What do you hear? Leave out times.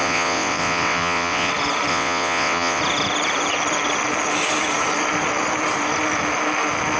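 Steady chorus of insects such as crickets, over the faint rolling noise of a mountain bike's tyres on a paved road.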